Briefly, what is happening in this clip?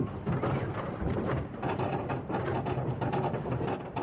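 Mine-train roller coaster's train running on its steel track: a loud, steady, rapid clicking rattle.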